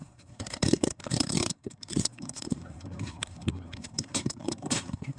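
Handling noise from thick 6-gauge power cable and a steel electrical junction box being worked on a plywood board: a rapid, irregular run of knocks, clicks and scrapes.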